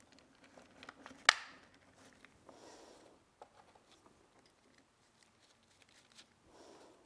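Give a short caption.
Metal parts of a disassembled manual chain hoist being handled: scattered light clinks and clicks with quiet gaps.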